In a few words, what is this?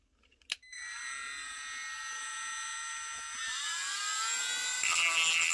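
rotary tool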